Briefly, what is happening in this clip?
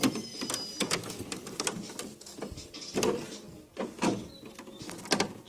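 Irregular knocks, clicks and scrapes on a hard plastic toy van, in several loud bunches, with quieter rustling between them.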